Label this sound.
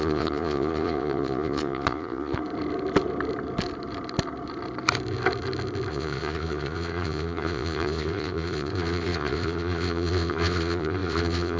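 bicycle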